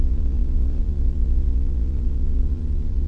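Loud, steady electrical mains hum with a buzzy stack of overtones above it.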